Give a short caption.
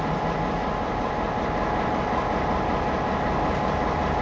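Diesel locomotive running while moving freight cars.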